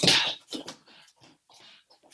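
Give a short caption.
Wrestling shoes shuffling and stepping quickly on a wrestling mat during a footwork warm-up drill, in short scuffs.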